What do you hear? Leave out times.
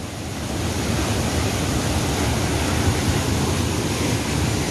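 Rushing water of a rain-swollen river and waterfall, a steady heavy noise.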